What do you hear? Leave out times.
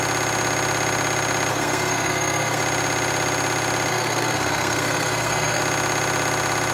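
Front-loading washing machine on a 1200 rpm spin, its drum spinning at a steady high speed: an even whine and hum that does not rise or fall.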